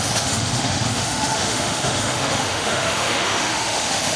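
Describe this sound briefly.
A column of motorcycles riding past close by, many engines running together in a steady mixed engine sound.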